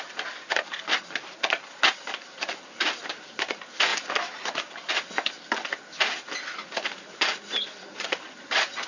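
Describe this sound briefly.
Long thin wooden rolling pin tapping and knocking against a round floured board as thin flatbread dough is rolled out and flipped over the pin.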